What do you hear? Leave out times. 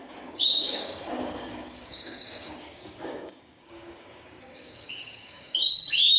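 Male canary singing in phrases: runs of quick, repeated down-sweeping notes and rapid trills, with buzzy rolls between them.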